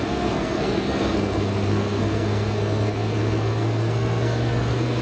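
Ashok Leyland transit mixer's diesel engine idling with a steady low hum that grows stronger about one and a half seconds in.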